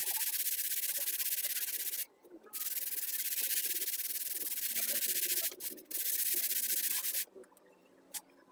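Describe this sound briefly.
Sandpaper rubbed by hand along teak wood cage slats.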